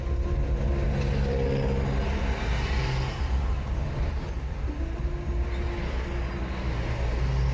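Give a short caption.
Car driving through city traffic: steady low engine and road rumble.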